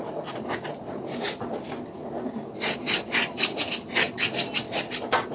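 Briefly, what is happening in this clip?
A blade scraping the ridged skin of a ridge gourd in irregular runs of quick rasping strokes, with short pauses between the runs.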